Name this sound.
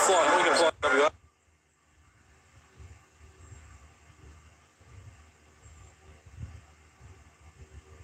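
broadcast audio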